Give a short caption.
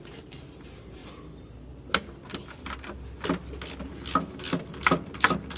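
Ratchet wrench clicking in quick runs and metal tool clinks as the mounting bolts of a flood-damaged washing machine motor are worked loose.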